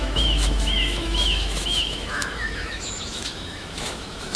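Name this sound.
forest ambience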